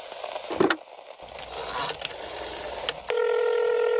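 Clicks and a hiss as a desk telephone's handset is picked up, then a steady, unbroken dial tone from about three seconds in.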